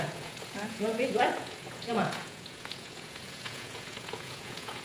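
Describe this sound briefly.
Meat and fish sizzling on an electric tabletop grill plate, a steady frying hiss.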